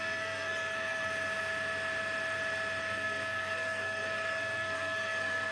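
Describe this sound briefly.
Steady electrical-sounding hum made of several held tones, unchanging throughout.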